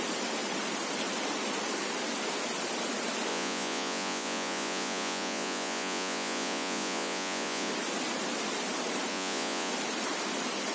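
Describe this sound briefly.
Fast, shallow river rushing over rocks in white-water rapids: a steady, unbroken rush of water.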